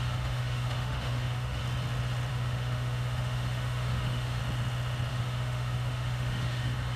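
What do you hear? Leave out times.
Diesel engine of a tracked JCB excavator running steadily as its arm and bucket dig in thick mud: a continuous deep drone that holds the same level throughout.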